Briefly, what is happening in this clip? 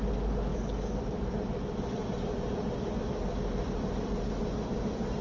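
Locomotive idling with a steady low hum.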